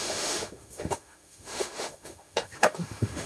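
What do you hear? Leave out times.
Irregular footsteps and knocks of foam clogs on a wooden floor, with a rug being handled, flipped and laid down.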